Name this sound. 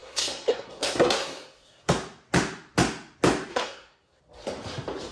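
hockey stick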